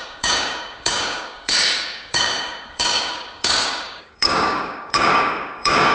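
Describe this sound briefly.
Steady hand-hammer blows on a steel drift bar set against the stuck sow block key of a Beaudry power hammer's anvil.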